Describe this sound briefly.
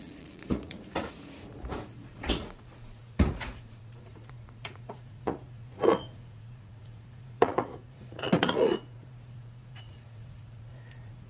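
Kitchen handling sounds.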